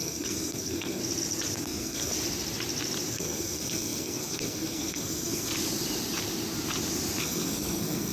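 Footsteps crunching on a gravel dirt road, irregular sharp crunches, over insects chirring steadily in a fast, high-pitched pulsing trill.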